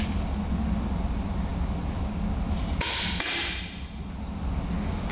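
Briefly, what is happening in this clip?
Compressed-air 10 m match rifles firing on an indoor range.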